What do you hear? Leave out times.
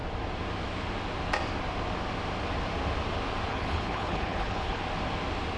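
Steady rush of server-room cooling fans and air handling.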